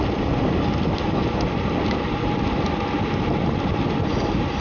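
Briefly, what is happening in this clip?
Steady rush of wind over a bike-mounted action camera's microphone as a road bike coasts downhill at about 35 mph, with the tyres' road noise underneath.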